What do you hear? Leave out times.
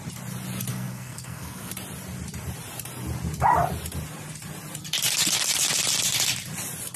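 Aerosol can of black spray paint sprayed in separate hissing bursts.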